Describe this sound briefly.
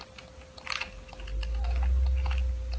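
Irregular quiet clicking of a handheld game controller's buttons being pressed during play, over a faint steady hum.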